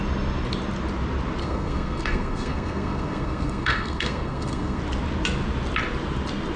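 Eating rice and curry by hand: wet, squishy mouth and finger sounds with several short, sharp smacks and clicks, the loudest about three and a half seconds in, over a steady low hum.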